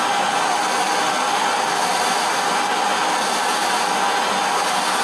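Gas torch flame hissing steadily as it heats the underside of a fluxed stainless steel plate.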